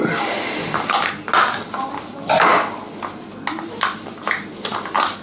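Handling noise of a small plastic fabric-conditioner sample bottle being worked open: a run of sharp clicks and knocks, two louder ones about one and a half and two and a half seconds in, then lighter taps.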